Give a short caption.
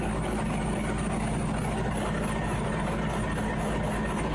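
Generac 27 kVA generator set's engine running steadily with a constant low hum.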